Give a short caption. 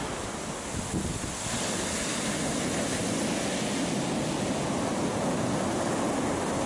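Sea waves breaking and washing up a coarse-sand beach in a continuous surf noise.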